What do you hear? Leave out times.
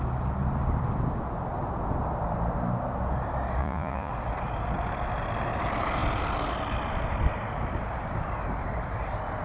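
A small battery-powered RC car (2S LiPo) driving about on concrete, heard under a steady low rumble like wind on the microphone, with birds chirping on and off and an occasional knock.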